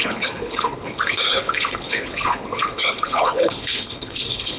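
Split lentils being rinsed by hand in water in an aluminium pressure cooker pot: irregular sloshing and splashing as the hand swishes the grains. About three and a half seconds in, the cloudy rinse water is poured off in a steady stream.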